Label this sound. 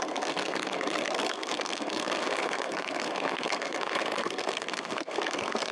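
crackling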